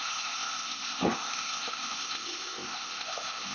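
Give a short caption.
Firewood circular saw running with a steady hiss, finishing a cut through a log in the first moment. Two dull thuds follow.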